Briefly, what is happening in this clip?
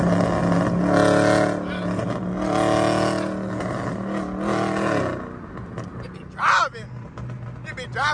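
Dodge Scat Pack's 6.4-litre 392 HEMI V8 running steadily at highway cruise, heard from inside the cabin.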